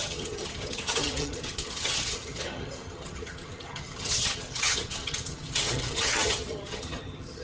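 Foil trading-card pack wrapper being crinkled and torn open by hand, in a few sharp crackly rustles. The loudest come about halfway through and just after five and a half seconds in.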